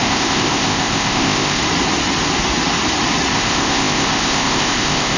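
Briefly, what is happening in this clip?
Steady, unbroken rush of a waterfall's falling water.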